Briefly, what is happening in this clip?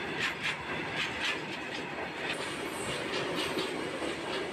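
BOXN open-top freight wagons rolling past close by: a steady rumble of steel wheels on rail, with a constant run of clacks and clatters as the wheels cross the rail joints.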